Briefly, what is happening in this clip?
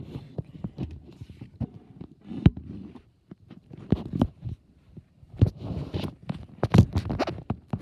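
Close, irregular scraping and scratching, scattered with sharp clicks and knocks and broken by short quiet gaps: handling noise of the camera rubbing and bumping against a reptile and its terrarium decor.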